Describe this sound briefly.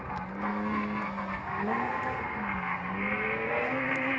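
BMW E36 with a swapped-in M54B30 3.0-litre straight-six drifting: engine revs climbing and dropping again and again as the throttle is worked, with the rear tyres squealing and skidding on the asphalt.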